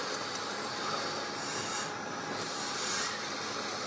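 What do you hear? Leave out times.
Steady metalworking machinery din from a lathe shop, with a few sharp metallic clanks and knocks as a cast-iron differential case is set in the lathe's jaw chuck.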